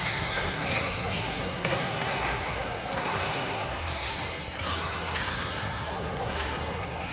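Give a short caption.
Badminton play.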